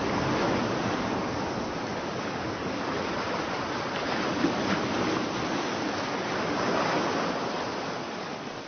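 A steady rushing like ocean surf, swelling slowly and fading out near the end.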